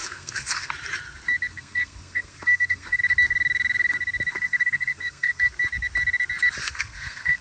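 Metal detecting pinpointer beeping as it is probed into a freshly dug hole: separate high beeps close together, merging into one unbroken tone for a few seconds, then breaking up into beeps again, the sign that it is right on a metal target in the soil. Light scrapes and clicks of soil being handled.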